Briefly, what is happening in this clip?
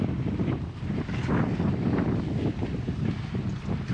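Wind buffeting a body-worn action camera's microphone in an uneven, gusting rumble, with sea surf washing below.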